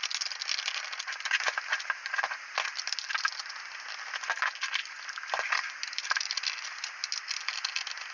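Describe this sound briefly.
Irregular small clicks, scrapes and rattles as screws are undone with a precision screwdriver and the plastic parts of a Canon Epoca camera are handled and pulled apart; a few louder clicks stand out.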